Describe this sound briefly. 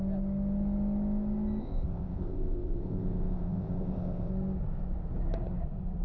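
Renault Sandero RS's 2.0-litre four-cylinder engine heard from inside the cabin, running steadily on track.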